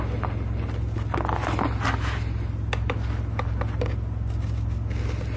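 Light clicks and knocks from the plastic base and housing of a vapor steamer being handled as its rubber foot pads are pressed on and the unit is turned upright, with a denser run of knocks about one and a half seconds in.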